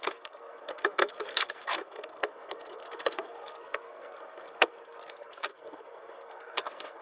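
Irregular clicks, knocks and rattles of gloved hands and a filter wrench working the cartridge oil filter housing under the car, loosening it to get at the paper filter element, over a steady low hum.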